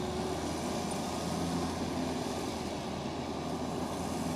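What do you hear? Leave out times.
Kubota single-cylinder diesel engine of a homemade crawler tiller running steadily as the tracked machine drives through the rice field.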